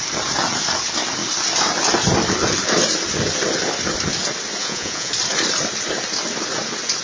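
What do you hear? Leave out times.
Heavy rain mixed with hail pelting the ground and nearby surfaces: a dense, steady hiss full of small sharp impacts, with a few louder surges.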